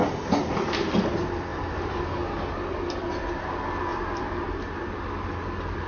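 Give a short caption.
Running noise inside a moving JR East 185 series electric train car: a steady low rumble with scattered clicks from the wheels and car body.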